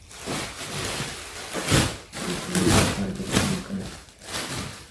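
Clear plastic packaging crinkling and rustling in irregular bursts as clothes wrapped in it are handled.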